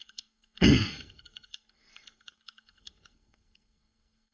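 Computer keyboard keys clicking in quick runs of repeated presses, scrolling through text. A loud breathy rush on the microphone comes about a second in. The clicking stops after about three seconds.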